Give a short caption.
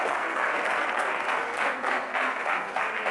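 Audience applauding.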